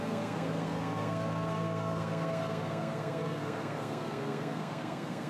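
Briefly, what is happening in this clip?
Aquarium hall ambience.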